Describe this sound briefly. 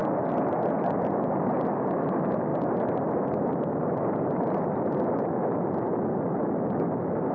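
Saturn V rocket engines at ignition and liftoff: a continuous, dense roar of rocket exhaust.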